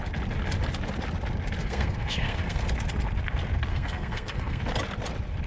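A mountain bike rattling and clattering over a rough, rocky dirt track, with many scattered sharp knocks from the tyres and frame hitting stones. Steady low wind buffeting on a helmet-mounted camera's microphone runs underneath.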